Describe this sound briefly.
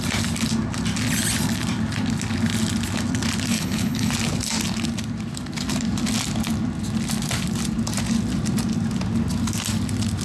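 Parcel packaging being handled and torn open by hand: crinkling and rustling wrapping with sharp crackles scattered throughout.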